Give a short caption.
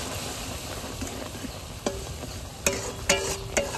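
Masala paste frying in oil in a metal kadai, sizzling as it is stirred with a metal spatula.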